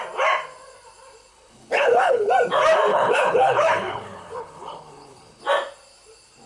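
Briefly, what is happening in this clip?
Several village dogs barking and yelping in quick runs, mixed with longer pitched cries that bend up and down.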